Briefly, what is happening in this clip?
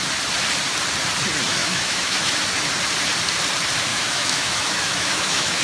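Water from the sluice pouring and splashing onto the grist mill's large wooden water wheel, a steady rushing hiss.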